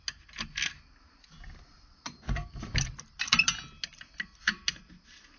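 Scattered clicks and small clinks, with a couple of dull knocks about two and a half to three seconds in, as a screwdriver works at the Phillips screws in the housing of an old Black & Decker circular saw.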